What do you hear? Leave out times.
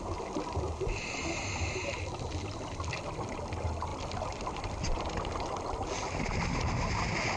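Scuba regulator breathing underwater.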